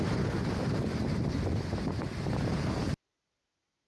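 Wind buffeting a microphone over breaking sea waves on the Baltic shore, loud and steady, played back from a shore video. It cuts off suddenly about three seconds in when playback is paused.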